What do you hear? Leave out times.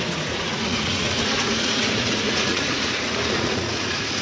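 A model railway locomotive running along the track: its electric motor and wheels on the rails make a steady whirring rumble that swells and eases as it moves nearer and farther.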